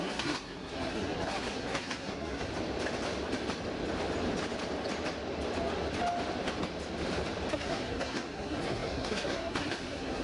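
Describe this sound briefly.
Passenger carriage running over jointed track, its bogie wheels clicking over the rail joints with a steady rattle.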